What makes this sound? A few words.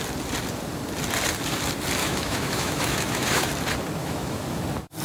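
rustling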